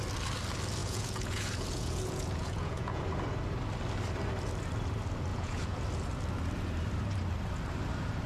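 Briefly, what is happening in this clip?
Street traffic noise: a steady low engine rumble.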